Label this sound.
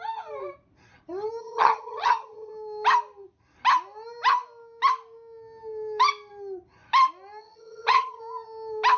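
dog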